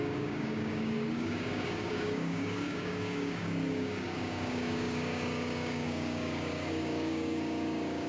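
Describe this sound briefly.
363 cubic-inch Ford small-block stroker V8 with FAST EFI running under load on an engine dyno. It runs loud and steady at speed.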